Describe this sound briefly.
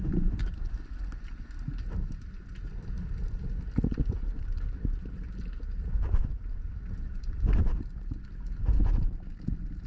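Band-powered speargun firing underwater.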